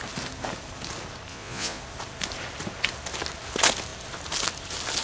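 Footsteps: an uneven run of a dozen or so steps.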